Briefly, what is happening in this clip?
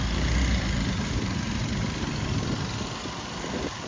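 Motorcycle engine running steadily under way on a rough unpaved road.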